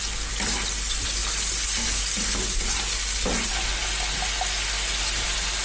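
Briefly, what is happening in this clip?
Shrimp frying in oil in a nonstick frying pan, a steady sizzle.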